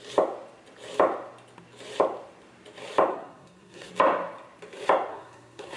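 Chef's knife slicing through an onion on a wooden cutting board, one stroke about every second, each ending in a sharp knock of the blade on the board.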